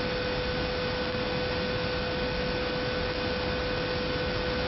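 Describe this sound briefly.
Steady electrical hum with a constant whine and an even hiss, unchanging throughout.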